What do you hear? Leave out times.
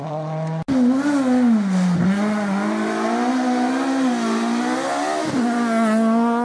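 Rally cars taking a tight hairpin one after another: engines revving hard, dropping and rising again through gear changes, with some tyre squeal. Among them is a Škoda Fabia R5. The engine note breaks off abruptly several times as one car's pass gives way to the next.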